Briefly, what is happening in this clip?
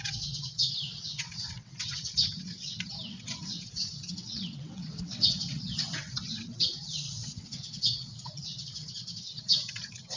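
Several dogs eating wet rice from a shared plate: a dense, irregular run of chewing, smacking and lapping sounds.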